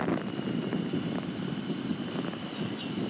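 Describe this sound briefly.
Steady motorcycle engine and road noise heard from the rider's seat while riding in traffic.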